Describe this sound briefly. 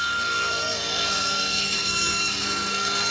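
Table saw running with a steady whine.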